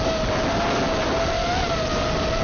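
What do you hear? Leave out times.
FPV racing quadcopter's brushless motors and propellers whining, the pitch wavering up and down with the throttle as it flies.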